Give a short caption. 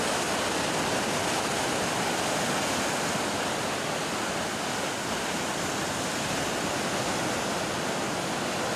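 Sea surf breaking and washing over a rocky shore.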